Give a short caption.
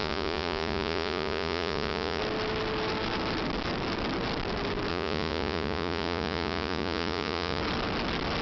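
Yamaha FZR400's inline-four engine held at high revs, heard from an onboard camera over heavy wind rush.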